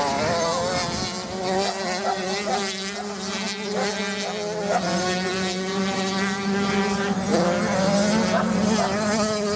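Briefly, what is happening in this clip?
Dirt bike engines racing on a sand track, the pitch climbing as each bike opens the throttle and dropping at each gear change or corner, over and over, with more than one engine heard at once.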